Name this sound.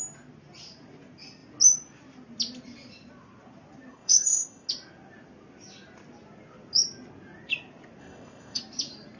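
sunbird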